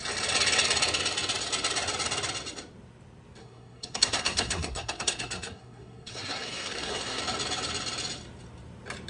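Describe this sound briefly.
Turning gouge cutting a red cedar bowl blank spinning on a wood lathe.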